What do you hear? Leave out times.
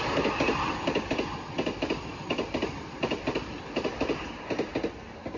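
A low steady hum.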